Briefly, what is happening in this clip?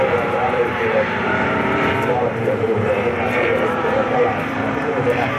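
Several folkrace cars' engines revving hard as they race round the track together, many engine pitches overlapping and rising and falling through gear changes and corners.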